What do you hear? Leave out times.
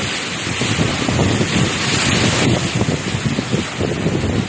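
Typhoon-force wind blowing in strong gusts, with wind buffeting the microphone.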